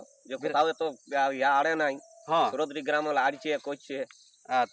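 A man talking close to a handheld microphone, with a steady high-pitched drone of insects behind him throughout.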